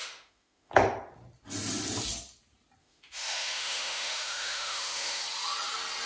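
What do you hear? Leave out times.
A few clicks and knocks of a toothbrush and toothpaste being handled.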